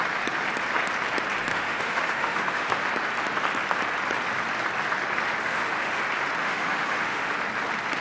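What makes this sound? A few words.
applause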